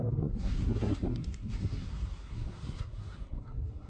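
Wind buffeting the microphone with a loud, uneven low rumble. From about two seconds in come a handful of short, faint, high calls, about one every half second.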